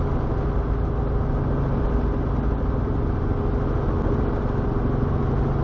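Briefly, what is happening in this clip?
Robinson R44 helicopter's piston engine and rotors running steadily while hover-taxiing, heard inside the cabin as a loud, even drone with a low hum.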